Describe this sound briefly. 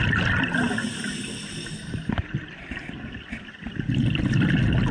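Scuba diver breathing through a regulator underwater, about six breaths.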